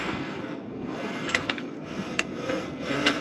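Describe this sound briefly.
Rope and rigging hardware at the foot of a sailboat's mast as a line is hauled in: irregular clicks and knocks over a rasping scrape.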